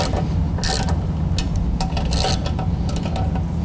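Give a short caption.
9/16 ratchet wrench clicking in short runs, several times, as the bolts on the snow plow blade's top brackets are tightened.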